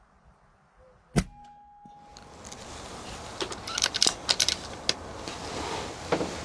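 A single sharp shot from a moderated Daystate PCP air rifle about one and a half seconds in. A couple of seconds later comes a quick run of metallic clicks as the rifle's side lever is worked to chamber a pellet for a follow-up shot, with a further click near the end.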